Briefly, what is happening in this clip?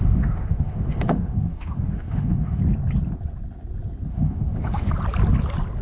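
Wind rumbling on the microphone, with scattered short knocks and rustles over it.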